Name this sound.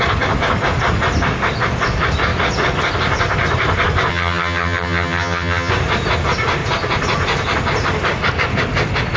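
steam locomotive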